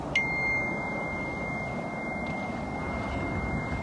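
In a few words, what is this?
bell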